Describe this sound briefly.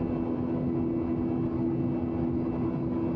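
Airliner cabin noise in flight: a steady, even rush of engine and air noise with a constant low hum, heard from a window seat.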